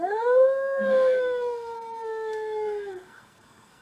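A cat's long, loud yowl of about three seconds, rising sharply at the start and then held with a slowly falling pitch: a territorial threat call at a rival cat.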